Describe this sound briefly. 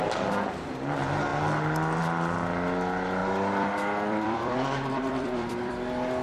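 Race car engines accelerating through the gears: the engine notes climb in pitch and drop back at each upshift, several times over, with more than one car's engine heard at once.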